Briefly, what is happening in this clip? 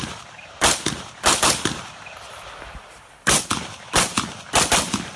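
Semi-automatic rifle firing a string of about ten sharp shots, several in quick pairs, each with a short echo. There are pauses between the groups as the shooter moves to a new firing position.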